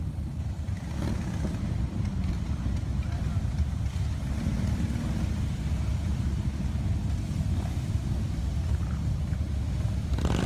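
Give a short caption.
A column of Harley-Davidson motorcycles rolling past at low speed, their V-twin engines running together in a steady, deep rumble.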